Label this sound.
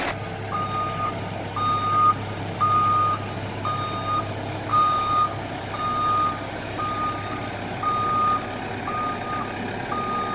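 reversing alarm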